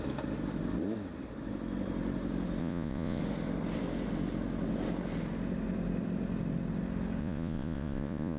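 Motorcycle engine heard from the rider's own bike while riding: a brief rev that rises and falls about a second in, then steady running as the bike pulls on.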